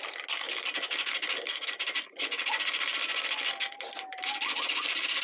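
Sandpaper rubbed by hand in quick back-and-forth strokes on a plastic shifter bezel, with a few brief pauses, bevelling the back edge of a cut switch opening so the switch clips catch better.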